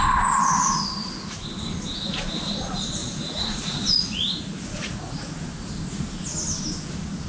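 Wild birds calling in bare trees: scattered short high chirps and falling whistles, with one louder rising chirp about four seconds in, over a steady low background noise. A loud sound at the very start fades out within about a second.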